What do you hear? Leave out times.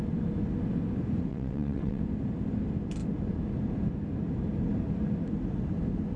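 Cabin noise of an Airbus A320 on final approach: a steady engine and airflow drone with a hum.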